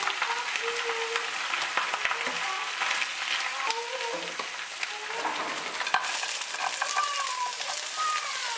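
Slices of grill kebab meat frying in oil in a nonstick pan: a steady sizzle with many small crackling pops, stirred with a spatula.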